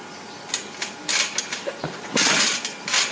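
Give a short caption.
Trampoline under a back handspring: a string of short rattles and creaks from the frame and springs as she bounces.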